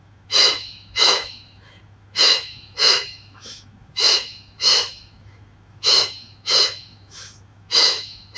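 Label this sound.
breathing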